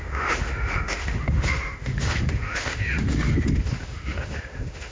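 Footsteps of a person walking along a wet, partly snow-covered asphalt path, under a low rumble that swells about a second in and again, loudest, about three seconds in.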